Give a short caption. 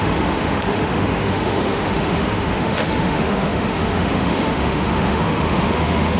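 Boeing 777-300ER airliner on final approach, its jet engines making a steady distant rushing noise, broken by a few sharp clicks.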